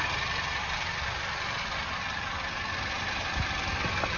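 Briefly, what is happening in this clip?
Toyota Camry sedan idling steadily, a low even hum, with a few faint scattered clicks.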